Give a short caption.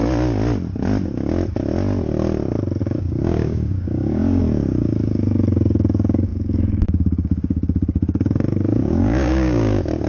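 Dirt bike engine revving up and down as it is ridden over a rough trail, with clattering knocks from the bike and rider bouncing over the ground.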